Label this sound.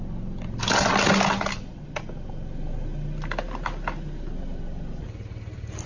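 car tyre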